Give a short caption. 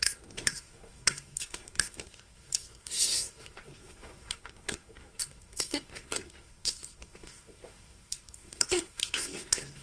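Close-up eating of instant noodles: a metal fork clicking and scraping against the plate, chewing, and a few long noodle slurps at intervals.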